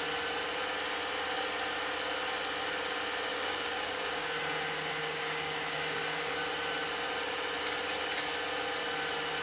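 Old 8mm film projector running steadily, with a few sharper clicks about seven and a half seconds in.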